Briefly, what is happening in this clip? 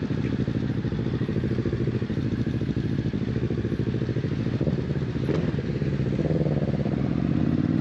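Yamaha Tracer 7's 689 cc parallel-twin engine running through a DSX-10 aftermarket exhaust, heard on board.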